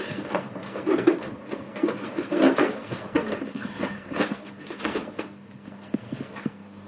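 A hand beating thin baghrir batter in a bowl: irregular wet slaps and squelches, thinning out near the end.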